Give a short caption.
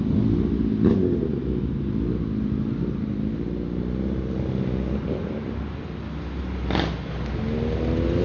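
BMW M5 F90's twin-turbo 4.4-litre V8 on a loud straight-pipe exhaust, revving and pulling away, its note rising and falling.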